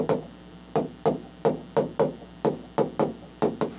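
Stylus tapping against a large touchscreen display as letters are written by hand: about a dozen short, sharp taps at uneven spacing.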